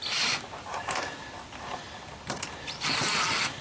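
Cordless drill driving screws in two short bursts, a brief one shortly after the start and a longer one near the end.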